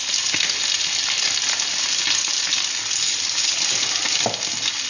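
Potato cakes and a fried egg sizzling in hot vegetable oil in a frying pan: a steady hiss with scattered crackles and spits. One light knock about four and a half seconds in.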